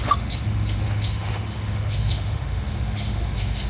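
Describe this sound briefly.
Birds chirping in short, high notes repeated all the way through, over a steady low rumble, with a few sharp ticks.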